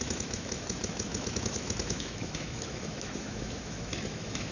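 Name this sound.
paintball marker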